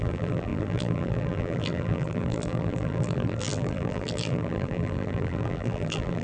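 A person chewing and eating fish by hand, with scattered short wet clicks and smacks of the mouth every second or so over a steady low hum.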